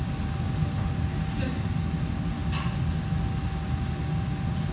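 Kitchen room tone: a steady low machinery hum with a faint constant whine, and two short sharp noises around the middle.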